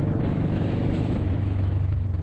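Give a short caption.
Motorcycle engine running at highway speed, its pitch rising and falling with the throttle, over constant wind and road noise.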